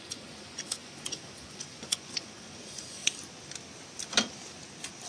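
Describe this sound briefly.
Sparse light clicks and ticks of eating: a metal spoon working in a small ceramic bowl of chili dip and mouth sounds.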